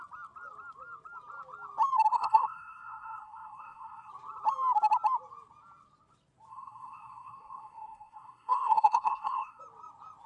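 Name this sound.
zebra dove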